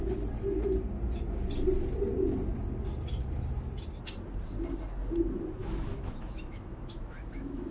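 Birdsong: low cooing calls repeated several times, with short runs of high thin chirping in the first few seconds.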